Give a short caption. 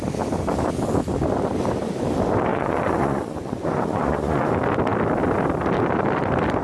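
Storm wind and heavy rain.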